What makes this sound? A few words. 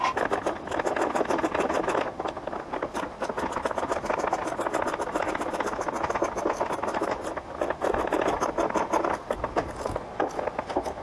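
hand tools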